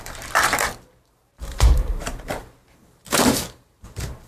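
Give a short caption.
Foil trading-card packs crinkling in short bursts as they are handled and stacked.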